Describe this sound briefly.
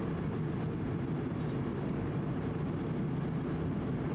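Steady cabin noise of a SWISS Airbus A220-100 in flight, heard inside the cabin: a low, even rush of engine and airflow noise with a faint high whine held throughout.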